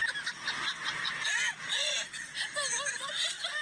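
Young women giggling and laughing in many short, quick bursts.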